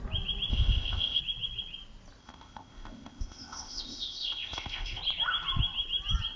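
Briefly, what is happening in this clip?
A small songbird singing.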